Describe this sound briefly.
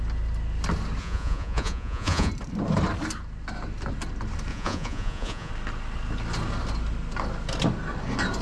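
Metal patio umbrella frame, its pole and bundled ribs, rattling and knocking as it is handled and laid into a pickup truck bed.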